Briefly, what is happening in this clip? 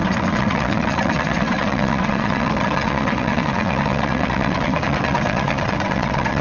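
Caterpillar D6M LGP crawler bulldozer's diesel engine running steadily, with a fine rattling texture throughout.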